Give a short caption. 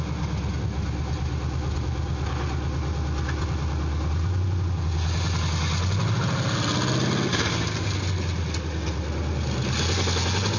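1974 Chevy K10's 350 small-block V8 running through open headers with a loud, deep exhaust rumble.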